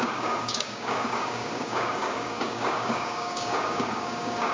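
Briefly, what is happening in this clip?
Stainless steel pressing shop noise: a steady machine din with a few held tones, broken now and then by sharp metal clanks and knocks as a press die closes on a wok blank.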